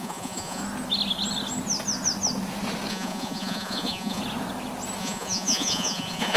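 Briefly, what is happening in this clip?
A small songbird singing in two short bursts of quick, high, falling notes over a low steady hum.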